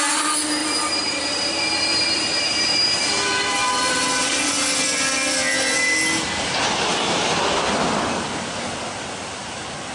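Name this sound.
train wheels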